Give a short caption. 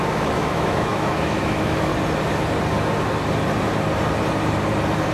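Wood-Mizer band sawmill running steadily, an engine hum under a loud hiss.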